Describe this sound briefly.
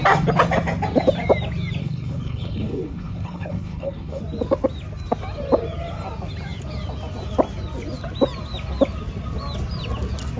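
Rooster clucking as it pecks and scratches at dry dirt, with sharp little taps scattered through.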